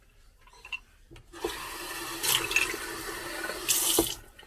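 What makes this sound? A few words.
faucet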